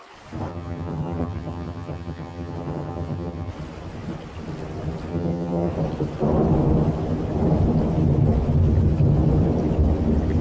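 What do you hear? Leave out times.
Thunderstorm.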